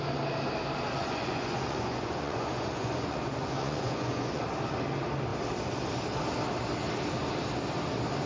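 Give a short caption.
N700S Kamome shinkansen pulling into the station and slowing along the platform, with steady running noise from the wheels and body.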